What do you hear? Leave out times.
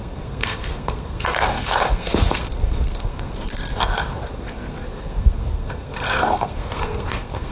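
Brass pipe fittings of a homemade PCP air rifle clicking and clinking as they are handled and coupled to an air hose.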